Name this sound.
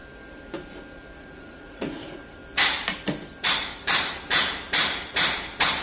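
knocking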